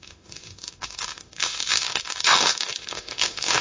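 A foil trading-card pack wrapper being torn open and crinkled by hand, a dense crackling that starts about a second in and keeps up to the end.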